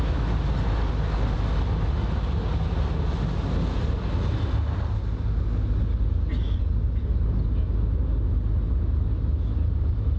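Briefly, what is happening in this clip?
CPH 'Tin Hare' diesel railmotor under way, heard at its side window: a steady, loud low rumble of engine and wheels on the rails.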